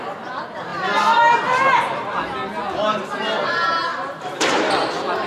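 People's voices talking in a large hall, with one sharp smack of a squash ball being struck about four and a half seconds in.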